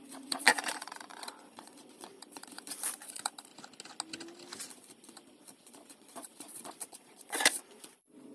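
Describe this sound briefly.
Chisel paring and scraping across a wood tabletop: quiet scattered scrapes and clicks with a couple of sharper knocks.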